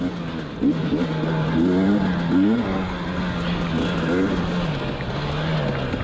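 KTM 250 XC TPI's single-cylinder fuel-injected two-stroke engine under way, revving up and down in repeated short throttle bursts. It holds steadier for a few seconds past the middle, then blips quickly again near the end.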